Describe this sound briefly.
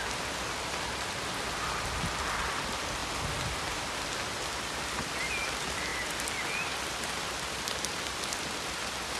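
Rain falling steadily on leaves and foliage: an even hiss of many small drops.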